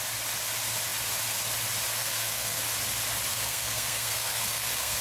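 Tofu and minced beef sizzling steadily in a stainless steel wok, an even hiss with a faint low hum beneath it.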